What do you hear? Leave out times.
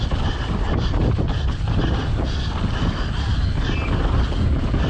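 Downhill mountain bike running at speed down a rough, rocky track: wind buffeting the microphone over a constant rumble and rattle of the tyres and bike.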